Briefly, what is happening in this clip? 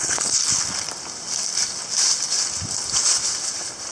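Irregular crunching and rustling of dry leaf litter and wood-chip mulch underfoot as a person walks, with leaves of low branches brushing past.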